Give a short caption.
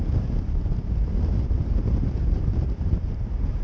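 Heavy wind rushing over the microphone of a camera on a motorcycle cruising at steady highway speed, with the bike's engine and tyre drone underneath and a thin, steady high whine.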